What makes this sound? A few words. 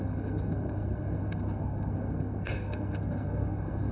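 snap fastener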